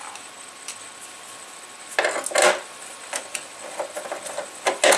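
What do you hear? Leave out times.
Screwdriver and small screws clicking and scraping against the metal chassis and circuit board of a Denon DN-D4000 CD player as the screws are set loosely in their holes. The clicks are light and irregular.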